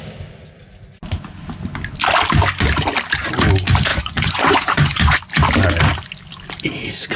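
A northern pike splashing and thrashing in the water of an ice-fishing hole as it is landed: a burst of sharp, irregular splashes starting about one and a half seconds in, lasting about four seconds, then dying down.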